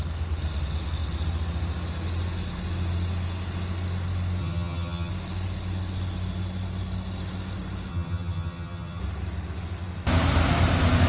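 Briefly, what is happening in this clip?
Diesel engines of heavily loaded trucks running with a steady low drone.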